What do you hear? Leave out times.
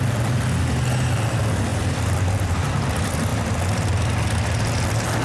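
Lifted square-body Chevy mud trucks running through a mud bog pit on big tires: the engine revs hard and its pitch rises and falls repeatedly, with a steady wash of spray and tire noise underneath.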